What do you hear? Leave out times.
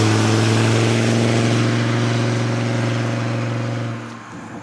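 Volvo S40 T5's turbocharged five-cylinder, with a catless downpipe, Magnaflow resonator and muffler delete, driving past under power.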